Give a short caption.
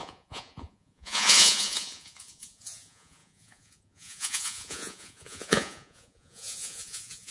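Glitter and plastic sequins rattling and pattering as they are shaken and poured from small plastic containers into a tray of slime. The pouring comes in about five short spells, with a few sharp plastic clicks between them.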